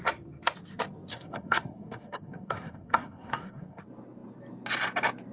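Kitchen knife slicing bell peppers on a plastic cutting board: irregular sharp clicks, about two to three a second, as the blade strikes the board. About four and a half seconds in comes a short scrape as the cut pieces are swept off with the blade.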